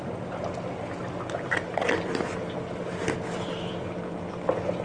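Curry simmering in a steel pot with a steady hum under it, and a few sharp clicks of a plastic spoon tapping the pot between about one and a half and four and a half seconds in.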